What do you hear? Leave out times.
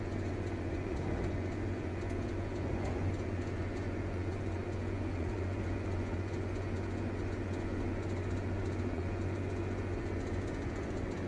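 A John Deere tractor's diesel engine running steadily at about 1800 rpm, heard from inside the cab as it pulls an air seeding drill.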